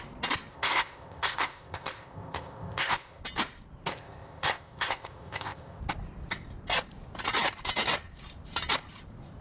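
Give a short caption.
Shovel blade chopping and scraping at grass clumps and hard dirt.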